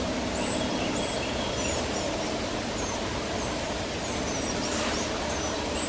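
Wild turkey gobbling at a distance over a steady outdoor background, with short high bird chirps repeating throughout.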